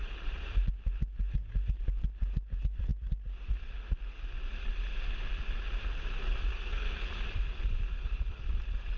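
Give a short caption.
Wind buffeting the microphone of a drift trike rolling fast downhill, over a steady hiss of its wheels on asphalt.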